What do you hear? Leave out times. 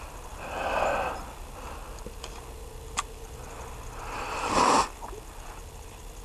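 A person breathing close to the microphone: several audible breaths and puffs.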